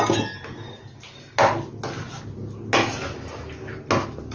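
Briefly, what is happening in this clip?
Steel spoon clinking and scraping against a stainless steel pan while milk is mixed into mashed cooked rice.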